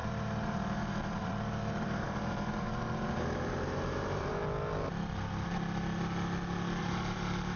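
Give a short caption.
Ducati 1199 Panigale's Superquadro L-twin engine under way, revs rising and falling with the throttle, with several abrupt pitch steps at gear changes, over steady wind rush.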